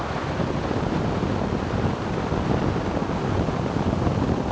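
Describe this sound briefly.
Heavy wind rush on the camera microphone of a moving motorcycle, with the BMW R1200GS Adventure's boxer-twin engine running faintly underneath.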